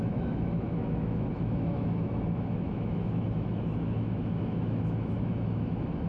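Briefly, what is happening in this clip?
Steady running noise heard from inside an E2-series Shinkansen car at speed: a loud, even rumble with a constant low hum.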